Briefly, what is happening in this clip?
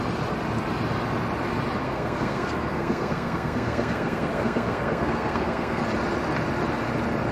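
Diesel freight train, a Class 66 locomotive hauling covered hopper wagons, passing at a distance: a steady low engine drone with the rumble of the wagons.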